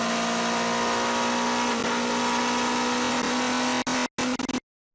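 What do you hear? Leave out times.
Onboard sound of the Toyota TS040 Hybrid Le Mans prototype's V8 engine running at near-steady revs over a haze of wind and tyre noise.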